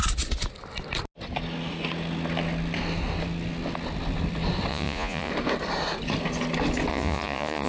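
Yeti SB150 mountain bike rolling down a dry dirt trail, picked up by a helmet-mounted camera: tyre and rolling noise with rattles, clicks and knocks over bumps, and a steady low hum while it coasts. The sound cuts out briefly about a second in.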